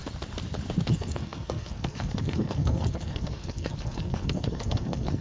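Footsteps of a hiker walking steadily up a gently sloping road, a continuous run of short crunching steps over a low rumble.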